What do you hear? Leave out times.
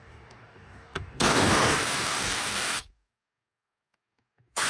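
Clicks, knocks and rattles of hand tools and plastic trim panels being worked loose around a car's lower dashboard, by the pedal box.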